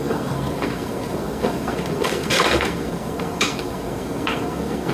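Light clicks, taps and scrapes of the hot water boiler's plastic water-level tube and screen being pushed and fitted into place by hand, with a few sharper clicks in the middle.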